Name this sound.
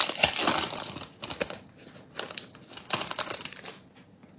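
foil wrapper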